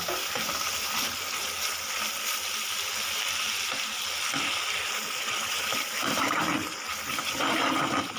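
Thick milk mixture, cooked down nearly to khoya, sizzling in a nonstick pan while a silicone spatula stirs and scrapes through it, with two louder stretches of stirring in the second half.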